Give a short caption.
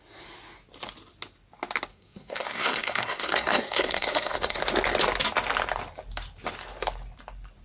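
Plastic cereal bag crinkling as it is handled.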